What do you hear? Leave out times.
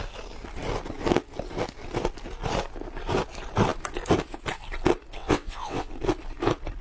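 Close-miked crunching as a person bites and chews blocks of frozen, layered shaved ice made with matcha and milk powder. The dense, rapid crackle of breaking ice runs on without a pause.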